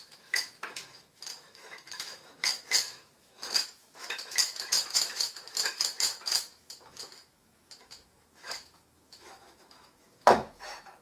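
Wooden parts and beads of a baby play gym clicking and clattering together as they are handled and fitted, in irregular clusters, with one louder knock near the end.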